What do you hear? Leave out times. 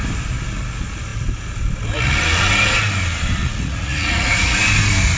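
Engine of a VW Beetle-based buggy running and revving up and down as it churns through a mud-and-water trench.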